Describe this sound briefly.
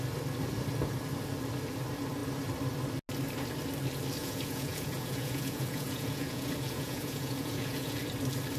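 Chicken pieces deep-frying in hot oil in a wok: a steady sizzle with occasional small pops, over a steady low hum.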